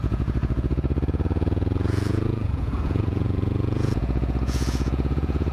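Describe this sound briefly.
Kawasaki Z300 parallel-twin motorcycle engine accelerating.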